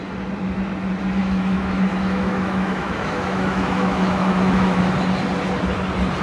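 South Western Railway Class 444 Desiro electric multiple unit moving past at close range: wheels running on the rails with a steady hum. The sound swells to its loudest about five seconds in, as the front cars go by.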